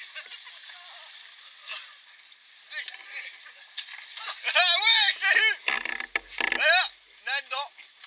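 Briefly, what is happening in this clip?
Mountain bike tyres splashing through a shallow flooded lane, a steady watery hiss, with several short bursts of voices calling out.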